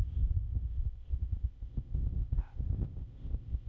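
Wind buffeting an outdoor microphone, a steady low rumble, with a brief faint animal call about two and a half seconds in.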